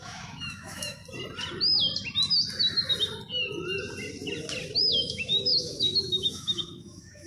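A songbird singing two short whistled phrases about three seconds apart, each a quick rising note followed by a run of falling notes, over a low steady background noise.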